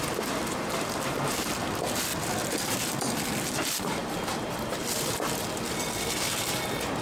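Kitchen knife slicing sundae (Korean blood sausage) on a plastic cutting board: a few sharp, irregularly spaced taps of the blade striking the board, the loudest about two, three and five and a half seconds in.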